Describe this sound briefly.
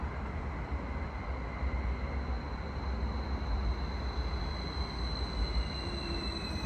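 Swiss SBB Stadler KISS double-deck electric train arriving and slowing.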